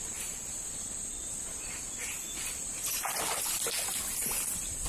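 Steady high-pitched drone of insects, with a cluster of sharp splashes and knocks about halfway through.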